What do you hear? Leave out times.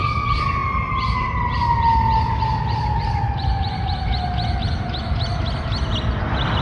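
Emergency-vehicle siren in a slow wail.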